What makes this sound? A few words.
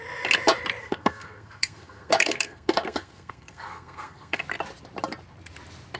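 clam shells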